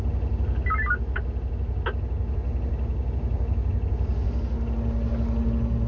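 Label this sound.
bulldozer engine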